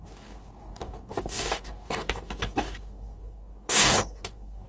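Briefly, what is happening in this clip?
A VG10 Damascus steel santoku knife slicing through a sheet of paper held up in the air.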